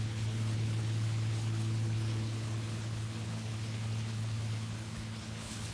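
A steady low hum with fainter higher overtones, over an even background hiss.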